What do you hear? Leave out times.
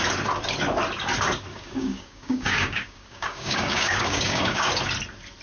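Cucumbers being rubbed and swished by hand in a plastic basin of water, with irregular sloshing and splashing and a few short knocks as they are dropped into a plastic colander.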